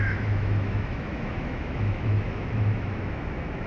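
A single short bird call right at the start, over a steady background noise that runs on without change.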